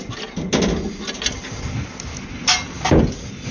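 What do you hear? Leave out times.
Irregular metallic knocks, clunks and scrapes of a boiler's replacement inducer motor being handled and fitted into place, with a few louder clunks among them.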